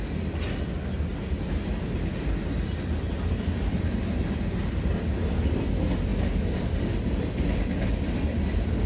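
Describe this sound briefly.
Canadian National freight train of tank cars and boxcars rolling past close by: a steady rumble of steel wheels on rail, with sharp clicks as the wheels cross the rail joints.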